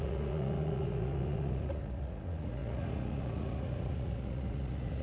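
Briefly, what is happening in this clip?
Onboard sound of a KTM 1290 Super Duke R's V-twin engine ridden hard through mountain bends. Its pitch rises under acceleration and falls off-throttle again and again.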